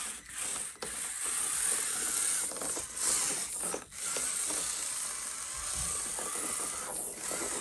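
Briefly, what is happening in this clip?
Basher Rocksta 1/24-scale four-wheel-steer mini rock crawler's motor and gear drivetrain whirring in spurts as the throttle comes on and off while it crawls over rock.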